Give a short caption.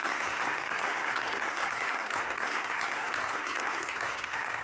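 Concert audience applauding steadily.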